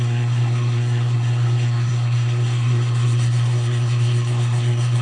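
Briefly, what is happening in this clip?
Metal lathe running at steady speed, its chuck spinning a glued PVC pipe coupling against the turning tool, with a steady low motor hum.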